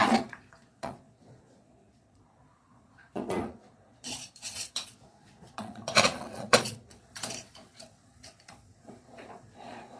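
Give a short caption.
Metal spoon stirring a pot of watery dal and rice, clinking and scraping against the sides of the metal pressure cooker in several short, irregular bursts.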